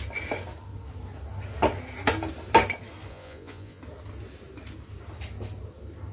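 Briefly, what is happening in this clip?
Stainless steel plate clinking and knocking against the rim of a non-stick frying pan as a cooked snack cake is slid off the plate into the pan: a few separate knocks.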